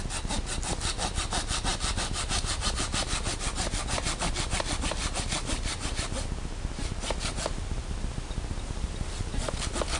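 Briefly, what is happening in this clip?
Hand saw cutting through wood in quick back-and-forth strokes, in several runs with short pauses between them.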